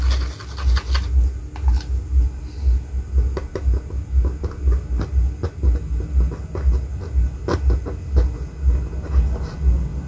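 Small scratches and light clicks of a thin tool dabbing and spreading mixed Araldite epoxy over the soldered lead-wire joints on a speaker cone, over an irregular low rumble.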